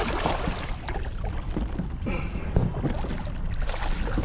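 Wind rumbling on the microphone and small waves lapping and slapping against the hull of a bass boat.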